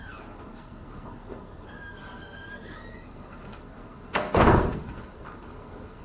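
Two high squeaks, the first sliding down in pitch and the second held steady for about a second, then a loud, short burst of noise about four seconds in.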